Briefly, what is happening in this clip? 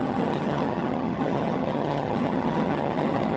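Car driving over a paving-block road, heard inside the cabin as a loud, steady rumble of tyres and engine.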